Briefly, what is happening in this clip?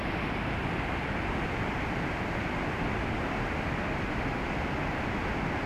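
Steady rushing of a muddy mountain river in spate, its white water churning over rocks and rapids.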